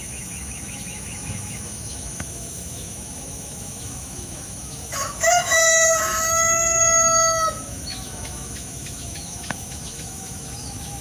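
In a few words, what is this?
rooster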